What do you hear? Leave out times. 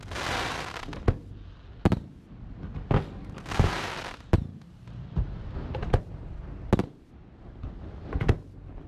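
Fireworks going off.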